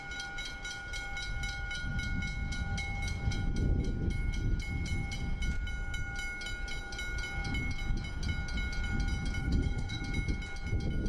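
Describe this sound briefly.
A train passing close by with a heavy, uneven rumble.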